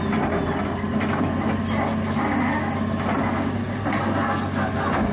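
Diesel engine of a Hitachi tracked excavator running steadily, with irregular metallic clanks and knocks over it.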